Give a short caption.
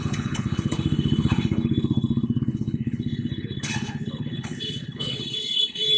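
A motorcycle engine running close by.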